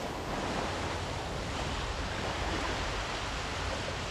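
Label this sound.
ocean waves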